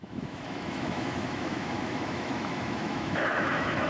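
Steady low rush of wind on the microphone, building slightly. Near the end a two-way radio's static hiss opens just before a transmission.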